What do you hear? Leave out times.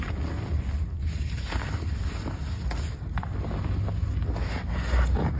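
Hands pressing and squeezing into deep loose cornstarch and Bon Ami powder, giving soft irregular crunches as the powder packs and crumbles, over a low steady rumble.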